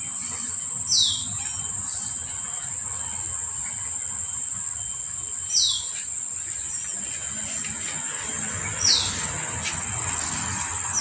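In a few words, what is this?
bird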